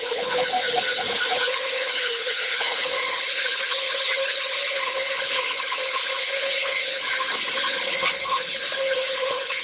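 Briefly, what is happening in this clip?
Irregular short bursts of workshop noise.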